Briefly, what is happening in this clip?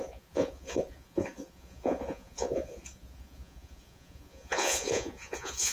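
Elmer's white glue slime, activated with Tide detergent, being squeezed and poked by hand in a plastic container: clusters of short squishy clicks and pops with quiet stretches between.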